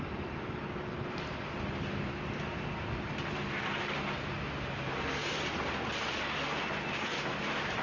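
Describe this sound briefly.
Tracked demolition excavator's diesel engine running steadily while its hydraulic jaw breaks into a pile of brick and concrete rubble.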